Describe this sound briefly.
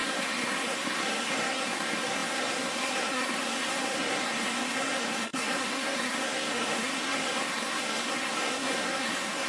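Purakaunui Falls, a cascading three-tiered waterfall, giving a steady, even rush of falling water.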